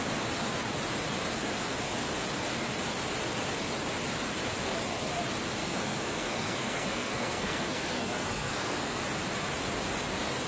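Steady rushing of a fast torrent of floodwater pouring down a street, an even noise with no breaks. Faint voices are just audible under it.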